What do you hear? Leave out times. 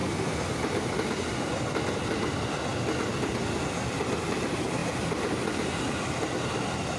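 KRL Commuter Line electric train passing close by.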